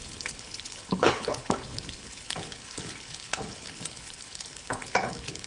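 Thin crepe batter sizzling softly in a hot frying pan, with a few light clicks and taps scattered through.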